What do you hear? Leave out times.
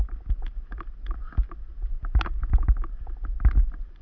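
Mountain bike riding over a rough forest singletrack: a low rumble of tyres and wind with dense rattling and clicking from the bike over roots and stones.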